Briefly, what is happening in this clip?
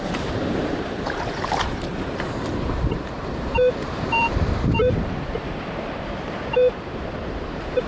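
Metal detector audio signalling over wet beach sand.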